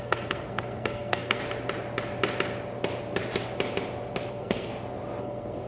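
Chalk tapping and scratching on a blackboard while characters are written: a quick, irregular series of short sharp clicks, several a second. A faint steady hum lies underneath.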